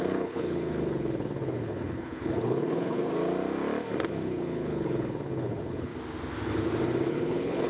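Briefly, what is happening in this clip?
2020 Ford Mustang GT's 5.0-litre V8 with the factory active exhaust in Sport mode, free-revving at a standstill. There are repeated quick blips that rise and fall.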